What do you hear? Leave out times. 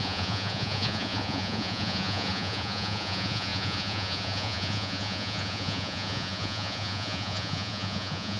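Swaraj 843 XM tractor's three-cylinder diesel engine running steadily while the tractor pulls a rotary tiller through wet paddy mud, growing a little fainter as it moves away.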